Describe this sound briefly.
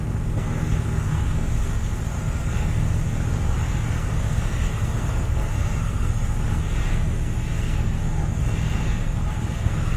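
Steady low rumble of a passenger ship under way, with rushing water from its wake.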